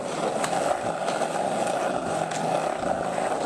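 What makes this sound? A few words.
skateboard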